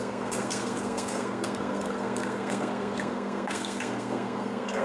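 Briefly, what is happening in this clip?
Large twist drill cutting into a steel sprocket on a Monarch engine lathe: the lathe running with a steady cutting grind and many small metallic clicks.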